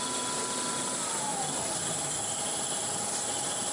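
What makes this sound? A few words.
wood lathe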